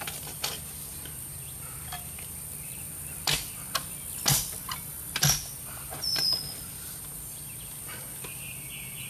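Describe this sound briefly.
Clamshell post hole digger being driven into soil, about ten sharp chunks at uneven intervals as the blades bite into the ground, with lighter scraping between strokes. A bird gives short, high chirps now and then.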